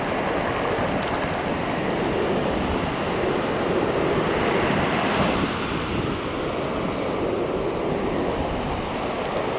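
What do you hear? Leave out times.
Shallow surf washing in over sand around the wader's feet, with wind buffeting the microphone.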